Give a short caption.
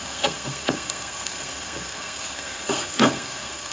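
Short, sharp metal clanks and clinks, about six in all.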